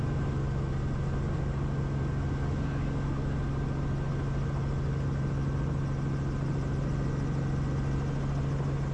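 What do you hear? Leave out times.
Small helicopter's engine and rotor running on the ground, heard from inside the cabin.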